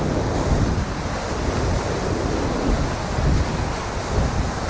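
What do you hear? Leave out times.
Loud, steady rush of whitewater rapids churning and splashing right beside a raft, close to the microphone at the waterline.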